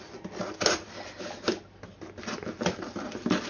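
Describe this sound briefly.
Irregular clicks, taps and short scrapes of a cardboard parcel being handled and opened.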